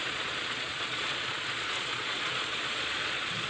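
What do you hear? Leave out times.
Marinated chicken pieces frying in butter and oil in a nonstick pan, sizzling steadily as the yogurt marinade and the chicken's own juices cook off on medium flame.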